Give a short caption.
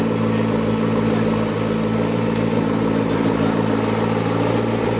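McLaren P1's twin-turbo V8 idling steadily.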